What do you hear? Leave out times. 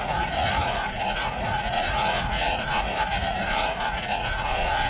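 Roulette ball launched by hand and rolling around the wooden ball track of a spinning tabletop roulette wheel, a steady rolling whir.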